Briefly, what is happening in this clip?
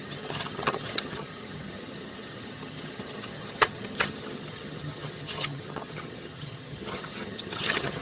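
Paper sheets of a printed school module being handled and turned: scattered soft rustles and light taps.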